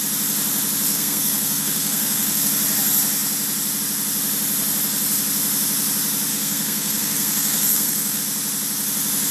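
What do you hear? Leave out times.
Compressed-air spray gun hissing steadily as it sprays paint, over a steady mechanical hum.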